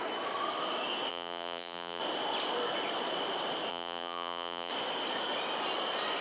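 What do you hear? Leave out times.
Steady outdoor background noise, a broad even rush, with a thin continuous high-pitched whine at several pitches over it.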